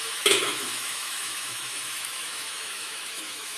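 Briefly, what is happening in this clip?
Onion-tomato masala sizzling in a kadai on the stove: a steady hiss.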